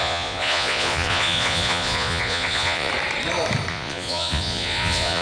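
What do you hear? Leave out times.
Indoor youth basketball game in a reverberant gym.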